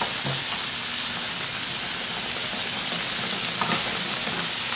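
Lobster tail, shrimp, scallops and beef sizzling steadily on the hot grill plate of an electric hot pot, with a couple of light clicks of the tongs.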